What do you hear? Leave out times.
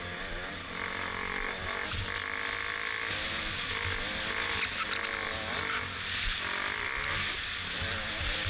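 Dirt bike engine revving up and down as the bike is ridden over a dirt track, with wind buffeting the helmet camera's microphone.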